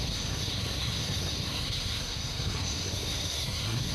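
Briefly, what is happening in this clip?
A steady machine drone, heavy in the low end, with a thin high whine.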